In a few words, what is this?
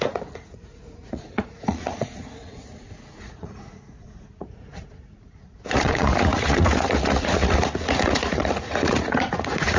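paper bag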